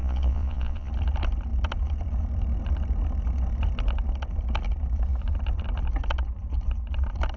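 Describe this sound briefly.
Continuous low rumble of wind buffeting and trail noise as a bike rolls fast down a rough dirt trail, heard through a camera mounted on the handlebars. Frequent rattling clicks and knocks come from the frame and bars jolting over stones.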